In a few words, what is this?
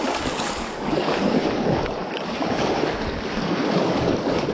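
river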